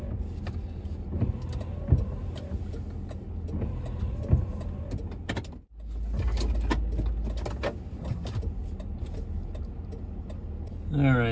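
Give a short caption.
Ford Crown Victoria heard from inside the cabin.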